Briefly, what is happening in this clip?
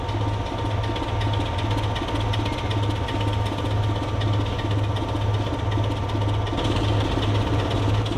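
British Rail Class 25 diesel locomotive's Sulzer six-cylinder engine running with a steady, pulsing low throb as the locomotive draws slowly past.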